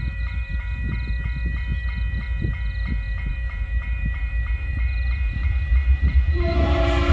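A level-crossing warning bell rings about twice a second over the low rumble of TasRail 2050-class diesel locomotives hauling a coal train, the rumble growing louder as they approach. Near the end the lead locomotive's horn sounds, a steady chord of several tones.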